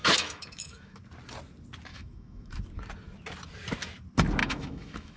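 Thumps and clatter of junk being moved and knocked about inside a dumpster: a loud knock right at the start, two more near the end, and smaller clicks and rustling between.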